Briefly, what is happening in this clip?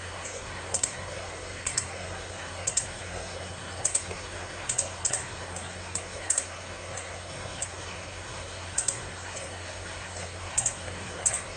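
Computer mouse clicking at irregular intervals, many of the clicks in quick pairs, over a faint steady low hum.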